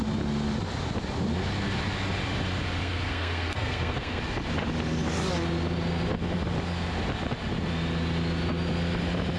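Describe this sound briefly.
Twin-turbocharged Nissan 350Z's V6 engine under way, revs rising and falling over and over through a run of corners, with faint high whines that climb and fall with it.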